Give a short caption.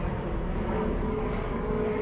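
A steady engine drone, with a single held note that sags slightly in pitch.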